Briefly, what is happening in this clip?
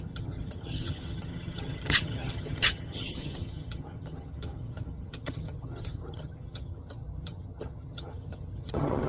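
Car cabin noise picked up by a dashcam.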